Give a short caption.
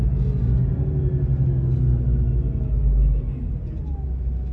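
Double-decker bus engine and automatic gearbox heard from inside the bus.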